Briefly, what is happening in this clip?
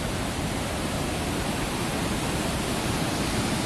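Helvetesfallet, a large waterfall, rushing: a loud, steady, unbroken roar of falling white water.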